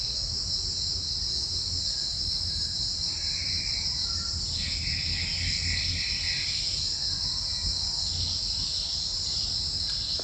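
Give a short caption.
Steady, high-pitched drone of forest insects.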